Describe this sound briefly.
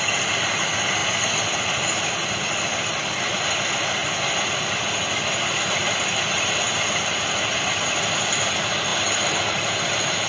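Railway ballast cleaning machine at work: its engines and digging and conveyor machinery run steadily while it throws out old ballast and spoil.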